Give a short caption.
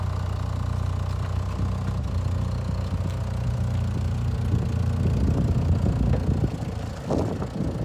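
Datsun FG105 forklift's gas-fuelled engine running as the truck drives and turns, mostly at a steady low engine note.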